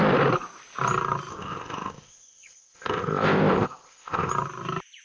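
Lion roaring twice, about three seconds apart; each roar is a loud call followed by a shorter, quieter one.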